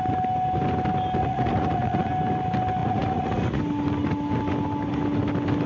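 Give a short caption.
Passenger train running, heard from an open window: a rumbling run with wind buffeting the microphone.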